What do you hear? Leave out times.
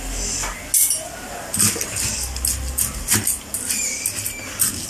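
A metal spoon stirring and scraping a raw rice-and-chopped-vegetable stuffing on a ceramic platter, with irregular light clicks of the spoon against the plate.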